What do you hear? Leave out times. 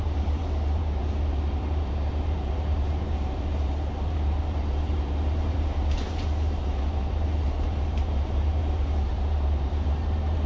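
Wrightbus GB Hawk single-deck bus driving, heard from inside the saloon: a loud, steady low engine drone with road noise.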